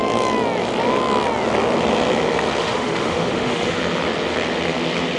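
A pack of single-cylinder flat-track racing motorcycles going past at speed, the engines blending into one loud continuous drone. In the first second or two, single engines stand out, rising and then falling in pitch as they pass.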